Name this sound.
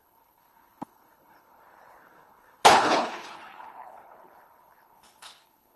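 rifle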